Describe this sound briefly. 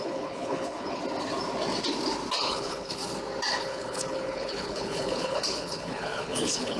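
Caterpillar tracked excavator running, a steady engine hum broken a few times by sharp metallic clanks.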